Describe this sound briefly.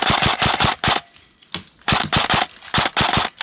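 Airsoft guns firing rapid full-auto bursts, a fast string of sharp clicks with a faint motor whine under the first stretch.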